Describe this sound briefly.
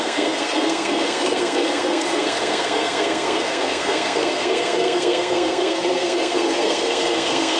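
O-gauge model trains running on three-rail track: a steady rolling noise of metal wheels and cars, with a wavering hum underneath.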